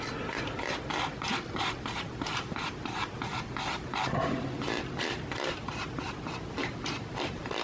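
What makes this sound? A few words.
card scraping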